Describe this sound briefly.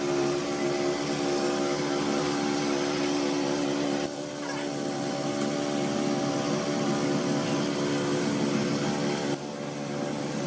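Small gasoline mini tiller (cultivator) engine running steadily as its tines churn a loose sand-and-cement floor mix. The sound breaks off and jumps abruptly a few times.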